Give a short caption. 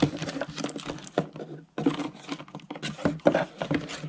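Hands packing a camcorder's cords, charger and manuals into a cardboard box: a dense run of rustling, crinkling and small knocks.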